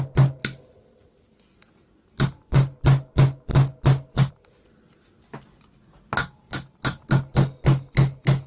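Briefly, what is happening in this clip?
Hammer striking a pin punch to drive a roll pin out of the tapper's steel spindle.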